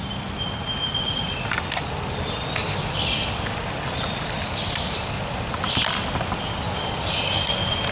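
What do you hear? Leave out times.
Wet woodland ambience: sharp ticks scattered through.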